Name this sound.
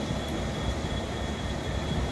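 rushing water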